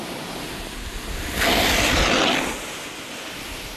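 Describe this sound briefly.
Wind buffeting an action camera's microphone while snowboarding downhill.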